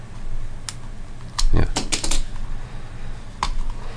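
Trading cards and hard plastic card holders being handled on a table: a few sharp plastic clicks and taps, with a cluster of them and a dull knock about two seconds in.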